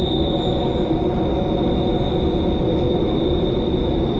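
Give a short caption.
Singapore MRT train running through a tunnel, heard from inside the carriage.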